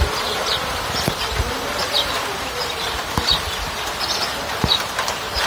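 Common nightingale singing faintly: short high notes at irregular intervals, with a faint low hum that comes and goes.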